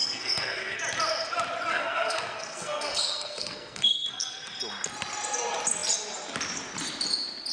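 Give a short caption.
A basketball bouncing on a wooden gym floor as players dribble during play, with players calling out in a large, echoing hall.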